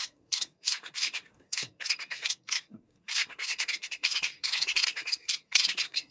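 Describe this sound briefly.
Parrot chicks giving harsh, raspy food-begging calls while being hand-fed from a syringe.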